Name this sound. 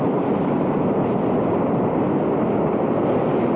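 floodwater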